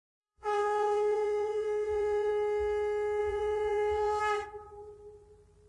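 A conch shell (shankha) blown in one long, loud, steady note of about four seconds. Its pitch dips slightly at the end, and the note then trails away.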